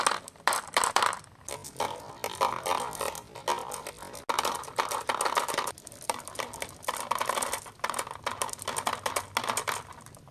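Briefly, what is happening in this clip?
Plastic balls rolling down a sand-surfaced slope, knocking against plastic straw pegs and dropping into a plastic toy dump truck bed.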